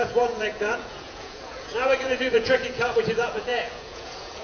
The Lambing Shed, Amners Farm, Burghfield, UK - Sheep shearing demonstration
This the sound of Chris Webber demonstrating how a sheep is sheared. The sheep in question is a North Country Mule crossed with a Suffolk ram. The flock on this farm is full of wonderful sturdy little meat sheep, with incredible mothers, who produce many lambs and a lovely thick, strong woolly fleece. Chris said the Wool Marketing Board currently pay £5 per fleece which is very encouraging to hear. The demonstration was so interesting and inspiring - to me the skill involved in shearing a sheep is no ordinary task and I never tire of watching the process. Keeping the sheep docile and turning it around, all the while working over it with the buzzing clippers (that you can hear in this recording) and somehow managing to not cut the skin, look to me like a real feat. This is how all the wool in our jumpers is obtained - through this action - and it's beautiful to see it being well done.